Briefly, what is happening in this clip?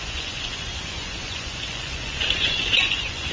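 Pileated woodpeckers at a log suet feeder.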